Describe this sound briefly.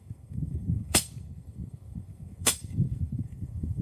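Sledgehammer striking the head of a hand-held steel drill bar set into rock.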